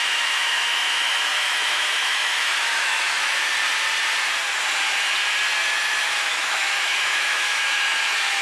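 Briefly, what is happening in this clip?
Car driving at speed, heard from inside the cabin: a steady high engine whine over road and wind noise.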